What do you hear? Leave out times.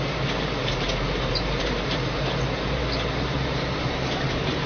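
Tractor's diesel engine running at raised throttle under steady load, heard from inside the cab while pulling a hay rake slowly across the field: a continuous low drone that holds even throughout.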